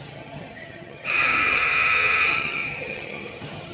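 A buzzing tone lasting about a second and a half, which begins a little over half a second in and fades away, over faint background noise.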